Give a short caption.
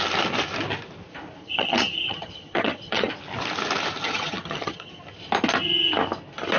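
Small clay pieces clinking and knocking as they are set down on a steel plate, some clinks ringing briefly, with a plastic bag crinkling in between.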